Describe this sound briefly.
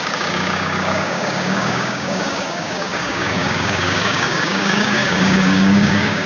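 Town street noise with a motor vehicle's engine running at a steady hum.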